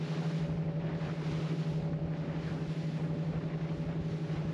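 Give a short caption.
Boat motor running at a steady pitch under a rush of wind and water, with wind buffeting the microphone.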